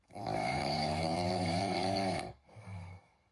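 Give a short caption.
Loud snoring: two snores with a silent pause between them.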